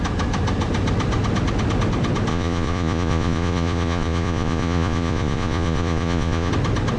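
Small-block Chevy V8 running with a rapid, steady knock from a connecting rod: the sign of a failing rod bearing.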